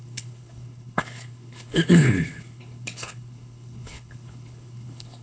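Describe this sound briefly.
Trading cards being slid into plastic penny sleeves and hard top loaders and set on acrylic stands: scattered light clicks, taps and plastic handling sounds.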